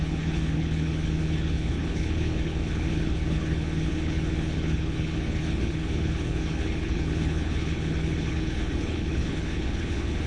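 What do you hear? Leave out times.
Piston engine and propeller of a single-engine light aircraft in cruise, heard inside the cabin as a loud, steady drone.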